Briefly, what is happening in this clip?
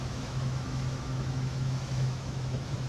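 Tour boat's engine running steadily at cruising speed, a constant low hum, under the rush of wind and splashing water as the boat moves through choppy water.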